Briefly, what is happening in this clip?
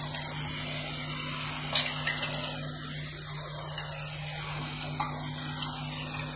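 Chicken pakoras deep-frying in hot oil in a kadai: a steady sizzling hiss with scattered crackles and a few sharper pops, slowly softening with the gas flame turned down. Now and then a slotted spoon stirs and taps against the pan.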